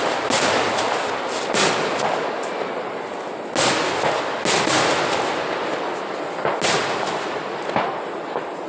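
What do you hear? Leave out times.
Aerial fireworks display: shells bursting in the sky as a series of sharp booms at uneven intervals, sometimes several in quick succession. Each boom trails off into a long, fading rumble.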